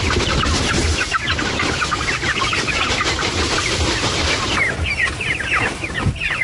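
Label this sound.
chicken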